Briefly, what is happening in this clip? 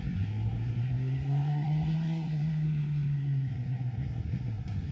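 Cars and a pickup truck driving past one after another, their engines rising and falling in pitch as each one accelerates by.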